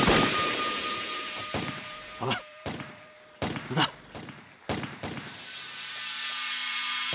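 Pistol gunfire: one loud shot right at the start, then more single shots spaced out over the next several seconds.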